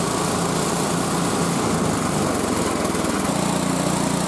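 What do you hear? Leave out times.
Small gas engine of a homemade motorized dog sled running steadily.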